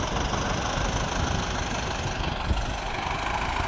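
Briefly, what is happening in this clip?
Tractor diesel engines running steadily while a front loader works.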